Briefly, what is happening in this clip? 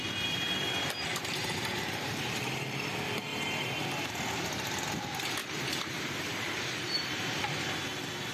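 Steady roadside traffic noise from motorcycles and cars.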